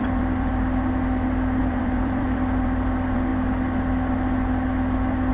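A faint steady hum with one constant low tone held through it.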